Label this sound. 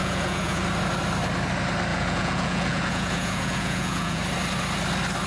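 diesel locomotive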